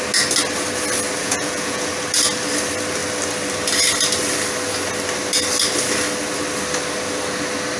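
Metal spoon stirring and mixing cooked rice with masala in an aluminium pot, scraping the rice around with a few sharp clinks as it knocks against the pot.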